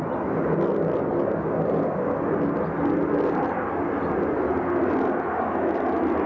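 Propeller aircraft piston engines droning steadily and loudly, a dense, even roar with a muffled top end.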